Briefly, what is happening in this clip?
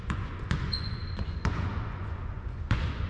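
A basketball bouncing on a hard court: irregular thuds, each ringing on briefly, several much louder than the rest. A few short, high sneaker squeaks come in among them.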